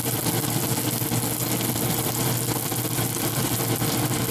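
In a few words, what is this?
frying meat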